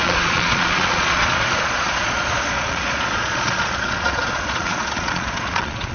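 Hornby Flying Scotsman OO-gauge model train running past on its track: a faint steady running noise of motor and wheels on the rails with a few light clicks, fading away near the end.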